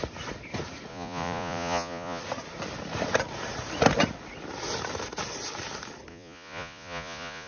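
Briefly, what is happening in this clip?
Tent being set up.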